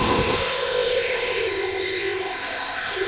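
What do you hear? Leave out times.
Handheld electric drill running at a steady high speed with a constant whine.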